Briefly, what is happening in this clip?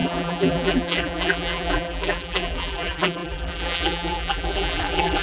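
Long metal spatulas scrape and clank against steel woks over steady sizzling as rice is stir-fried over gas burners.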